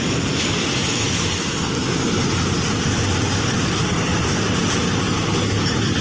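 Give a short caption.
Diesel-hauled container freight train passing close by.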